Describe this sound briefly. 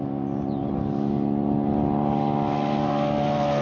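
Polaris RZR Turbo S side-by-side's turbocharged twin-cylinder engine at full throttle through a four-wheel-drive launch.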